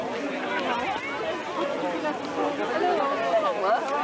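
Indistinct chatter of several people talking at once, their voices overlapping.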